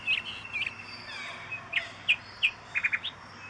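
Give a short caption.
Red-breasted parakeets calling.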